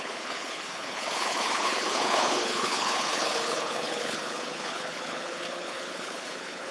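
A rushing noise with a faint hum swells about a second in, peaks shortly after, then slowly fades.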